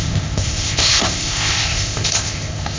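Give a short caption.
Cloth towel rubbing across a kitchen countertop, with a few light knocks scattered through it, over a low steady hum.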